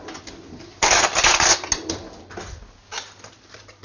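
Kitchen utensils and dishes clinking and clattering on a countertop, with a loud burst of clatter about a second in and scattered smaller clinks after.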